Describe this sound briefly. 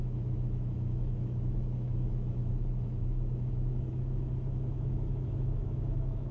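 Semi truck's diesel engine running steadily from inside the cab as the truck rolls at low speed.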